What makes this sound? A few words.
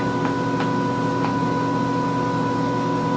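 hum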